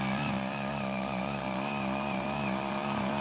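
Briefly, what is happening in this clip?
Ching Yee CY80 mini garden tiller's small engine running steadily at working speed while its rotary tines till and weed hard, uncultivated soil.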